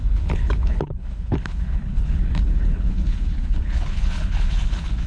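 Wind rumbling on the microphone of an action camera riding a mountain bike along a dirt trail, with the bike rattling over the ground and a few sharp knocks about half a second in.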